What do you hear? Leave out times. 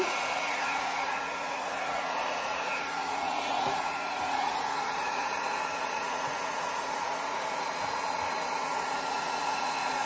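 Small handheld hair dryer running steadily, blowing a constant stream of air.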